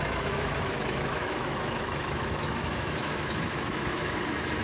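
Steady low drone of an idling engine, even throughout with no distinct events.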